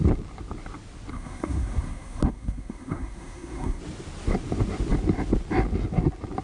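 Rubbing and rustling noise against the camera's microphone, with a low rumble and scattered small clicks, and two sharp knocks about half a second and two seconds in.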